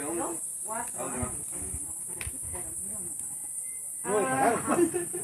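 People talking in Spanish with a steady, high-pitched insect chorus running underneath.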